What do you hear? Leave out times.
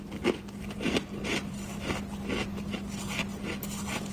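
Chunks of white freezer frost and shaved ice being bitten and chewed close to the microphone.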